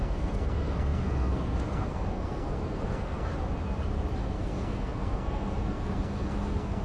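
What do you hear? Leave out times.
City street traffic on rain-wet roads: cars, buses and trucks running and passing.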